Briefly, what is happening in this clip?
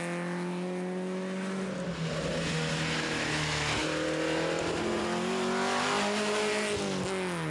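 Volvo 122S rally car's four-cylinder engine revving hard at speed, its pitch climbing through each gear and dropping at the shifts and as it slows for corners, again and again.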